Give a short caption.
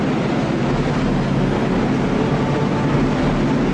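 A boat's engine running steadily under way, a low hum, under the rushing of the churning wake behind the stern.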